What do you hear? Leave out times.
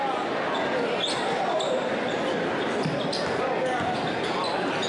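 Basketball game sound in a reverberant gym: a ball bouncing on the hardwood court and shoes squeaking, over the crowd's steady chatter and shouts.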